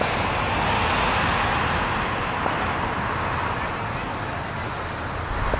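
Insects chirping in an even high-pitched pulse, about three pulses a second, over a steady outdoor hiss that swells and then fades, with a few faint ticks.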